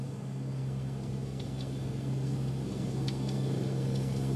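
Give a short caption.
Miniature railway diesel-hydraulic locomotive's engine running steadily as it approaches, growing louder throughout.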